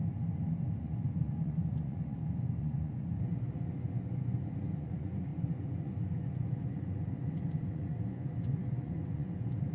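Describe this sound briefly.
Combine harvester running steadily under load.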